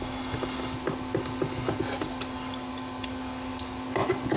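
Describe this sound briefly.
Irregular clicks and taps of a screwdriver against the metal plates and small parts of a turntable's auto-return mechanism, over a steady low hum.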